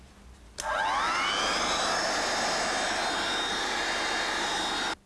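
Hand-held hot-air gun switched on about half a second in: its fan spins up with a quickly rising whine, then runs steadily, blowing hot air to warm the adhesive strip of a self-adhesive body-side moulding. The sound cuts off abruptly near the end.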